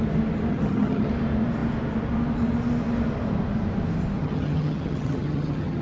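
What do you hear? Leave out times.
Steady low rumble of background noise with a faint hum in it.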